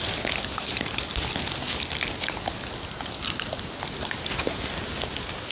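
Dogs licking and chewing at a hand: irregular small clicks and smacks, with one sharper click about a second in.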